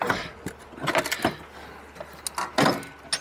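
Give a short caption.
Irregular metallic clinks and knocks of hand tools and loose parts being handled while unbolting a snowmobile chain case, with a faint low hum underneath.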